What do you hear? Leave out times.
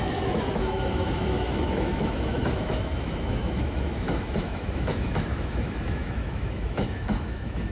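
Electric commuter train's wheels clacking over rail joints as it pulls slowly into a station.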